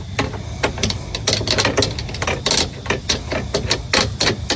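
Irregular sharp plastic clicks and taps as a YakAttack TracPak's plastic mounting base is worked into a kayak's gear track by hand, a few louder clicks in the middle and near the end.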